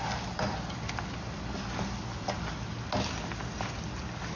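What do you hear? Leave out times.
A utensil stirring chunks of eggplant in a frying pan, with about five sharp knocks against the pan, over a faint steady sizzle.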